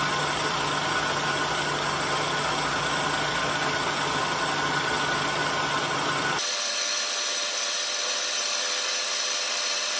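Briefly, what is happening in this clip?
Vertical milling machine running.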